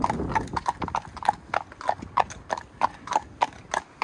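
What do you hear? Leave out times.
Hooves of horses walking on a tarmac road.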